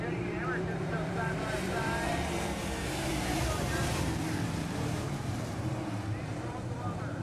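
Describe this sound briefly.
A pack of dirt late model race cars running flat out on a dirt oval.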